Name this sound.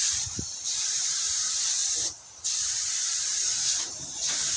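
spray gun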